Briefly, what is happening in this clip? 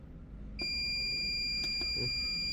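Felicity Solar inverter's control panel beeping as its touch buttons are pressed.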